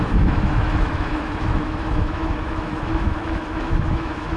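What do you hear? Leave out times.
Wind buffeting the microphone while moving: a heavy low rumble that swells and dips, with a faint steady hum underneath.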